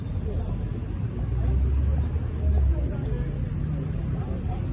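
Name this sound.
vehicle engine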